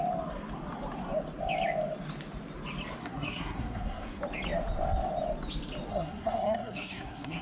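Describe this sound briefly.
Birds calling.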